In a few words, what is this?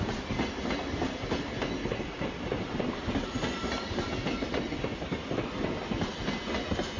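train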